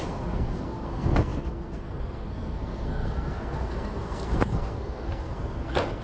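Steady machine noise of a busy commercial kitchen, with four sharp knocks and clatters of dishes being handled.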